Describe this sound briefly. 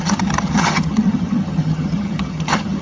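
Scattered clicks and knocks of cut banana-trunk logs and green poles being handled and pressed into place on a log platform.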